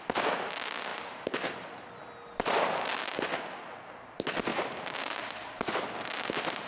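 Xplode Sunburn 49-shot consumer firework battery firing shot after shot: about six sharp launch bangs one to two seconds apart, each followed by a short burst of crackling as the shell breaks into sparks in the air.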